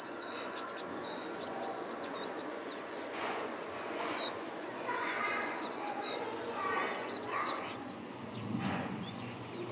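A songbird singing twice: a fast run of about ten repeated high notes, growing louder, each run ending in a longer, lower note. Short high buzzy chirps, like insects, sound in between.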